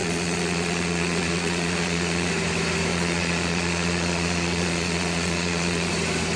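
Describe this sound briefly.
Large sawmill band saw running at a steady speed: a constant machine hum with a higher whine above it, unchanging throughout.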